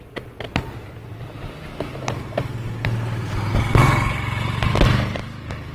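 Sharp clicks, knocks and rattles as a black wire-mesh bicycle basket is jostled, with rustling while a dog pushes its head into the basket after food. Near the end there is a brief high-pitched squeal.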